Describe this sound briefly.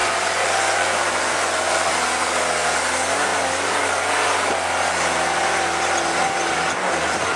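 Lada Niva VAZ-2121 climbing a dirt track off-road, heard from inside the cabin: engine and drivetrain run under load with road noise.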